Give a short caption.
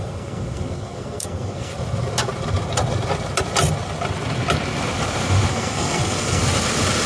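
Automatic tunnel car wash heard from inside the car.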